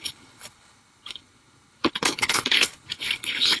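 Tarot cards being handled: after a quiet stretch, a run of short, crisp clicks and rustles over the last two seconds.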